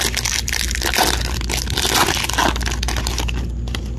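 Wrapper of a Parkhurst hockey card pack being torn open and crinkled by hand: a run of dense crackles that thins out and dies down near the end.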